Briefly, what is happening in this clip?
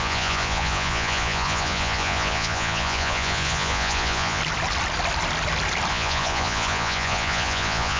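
Shallow brook running over a bed of rounded pebbles close to the microphone: a steady babble of rippling, trickling water with fine little splashes throughout.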